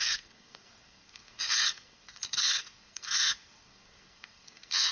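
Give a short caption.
A blade scraping a stick of chalk in short dry strokes, shaving off chalk dust.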